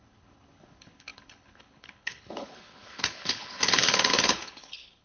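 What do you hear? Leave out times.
Cordless drill/driver tightening the bolt and nylock nut on a rooftop tent's ladder bracket: a few short bursts.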